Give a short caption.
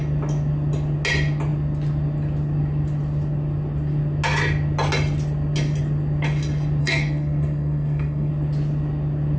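Spoon and fork clinking and scraping against a plate while eating.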